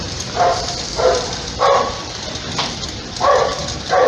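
A neighbour's dog barking repeatedly: three short barks in quick succession, a pause, then two more near the end.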